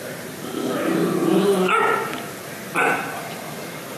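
A dog growling low for about a second, then two sharp barks about a second apart, as it guards a bone from a second dog.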